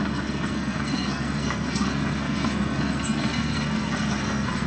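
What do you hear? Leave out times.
Engines of a small Mitsubishi BD2J bulldozer and a single-drum road roller running together at a steady working pace as the dozer pushes dirt, growing slightly louder as the roller draws closer.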